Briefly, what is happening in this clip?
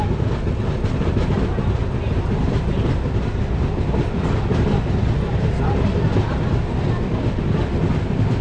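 Passenger train coach running along the track, heard from its open window: a steady rumble and clatter of the wheels on the rails, with the rush of air past the coach.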